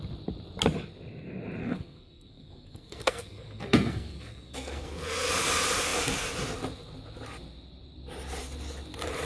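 Clicks and knocks of tool handling during circuit-board soldering work, with a sharp knock about three and a half seconds in, then a steady hiss lasting about two seconds.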